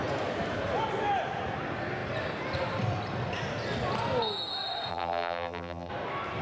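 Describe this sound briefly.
Basketball game in a large, echoing gym: a crowd of spectators and players talking and calling out, with a basketball bouncing on the hardwood court throughout.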